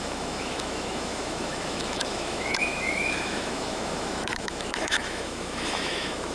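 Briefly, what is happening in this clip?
Songbirds calling.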